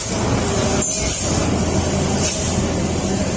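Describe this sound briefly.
Loaded diesel trucks running slowly on a steep hairpin, their engines a steady low drone.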